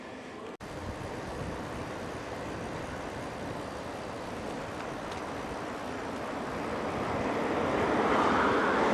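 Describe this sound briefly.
Road traffic with steady wind and rolling noise.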